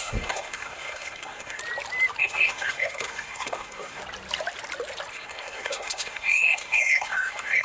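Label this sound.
white-rumped shama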